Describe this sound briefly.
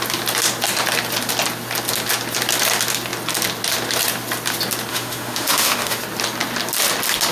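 Scattered crackling and clicking handling noises.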